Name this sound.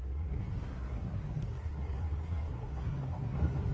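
vehicle engine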